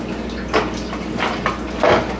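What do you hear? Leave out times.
Four small metallic clicks and taps of a screwdriver and screws on the NVR's sheet-metal case while the hard drive is screwed in, the last the loudest, over a faint steady hum.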